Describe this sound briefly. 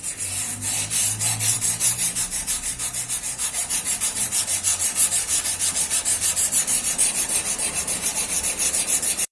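Sandpaper strip rubbed by hand in fast, even back-and-forth strokes along a 5160 steel karambit blade, hand-sanding it toward a mirror polish.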